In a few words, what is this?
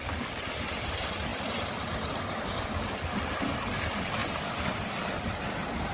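fountain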